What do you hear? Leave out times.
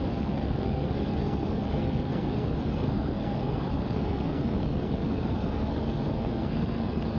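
3W 275cc gasoline engine and propeller of a giant-scale RC Piper Cub running steadily at cruise throttle in flight, heard from a camera on the airframe with wind rushing past.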